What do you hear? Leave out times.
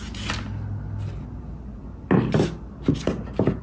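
Thin clear plastic protective film crackling and crinkling as it is peeled off a tempered-glass screen protector and handled. It comes as many small irregular crackles, in louder clusters here and there.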